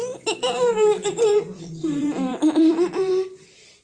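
A person laughing in a high voice, in two runs of quick repeated bursts, the second dying away shortly before the end.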